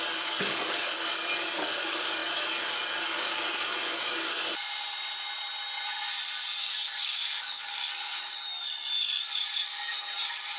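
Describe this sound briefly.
Delta benchtop band saw running and cutting through a wooden board: a steady high sawing hiss with a whine over it.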